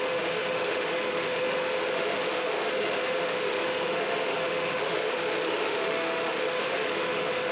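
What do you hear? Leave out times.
Nutribullet blender motor running steadily at full speed, blending a cup of chopped golden beetroot, fruit, frozen ginger and juice into a smoothie.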